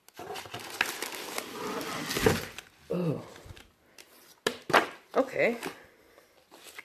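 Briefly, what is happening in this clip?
Tissue paper crinkling as it is unfolded inside a cardboard gift box.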